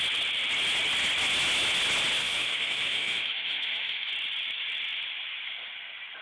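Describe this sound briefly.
Gresley A4 Pacific steam locomotive 60009 pulling away.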